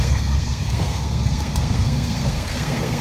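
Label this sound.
wind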